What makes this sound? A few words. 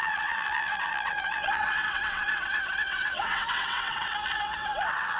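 scream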